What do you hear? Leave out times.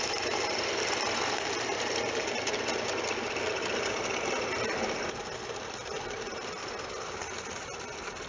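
Accucraft live steam tram engine running with its train.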